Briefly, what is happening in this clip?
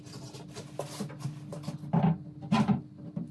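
Wooden shims being handled and fitted behind an interior door jamb: irregular light knocks and taps with some rubbing of wood.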